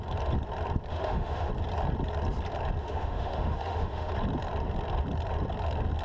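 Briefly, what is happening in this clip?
Steady rush of wind and tyre noise picked up by a camera mounted on a moving road bike.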